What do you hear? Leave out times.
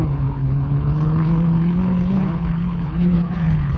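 Off-road race vehicles passing on a dirt course, their engines revving up and falling back through gear changes as each one comes through.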